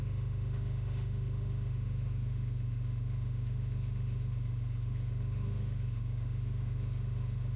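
Renault Twingo Cup race car's engine idling steadily, heard from inside the stripped cabin: an even, low running note with no revving.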